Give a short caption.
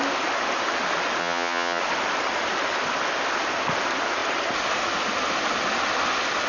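Steady rush of a shallow mountain stream flowing over rocks. A high, even hiss sits over it in some stretches and drops out and returns.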